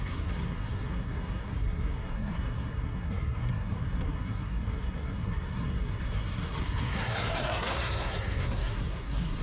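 Wind buffeting the microphone as a steady low rumble, with a brief louder rushing burst about seven and a half seconds in.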